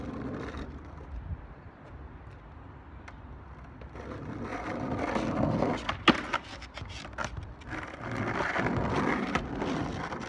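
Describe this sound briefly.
Skateboard tricks: repeated sharp pops and clacks of the deck.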